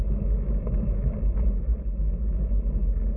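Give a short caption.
Wind buffeting a handlebar-mounted camera's microphone on a moving road bike, together with tyre and road rumble from the asphalt: a steady low rumble. About a dozen sharp clicks and ticks are scattered through it.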